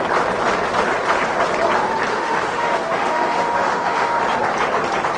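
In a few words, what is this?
crowd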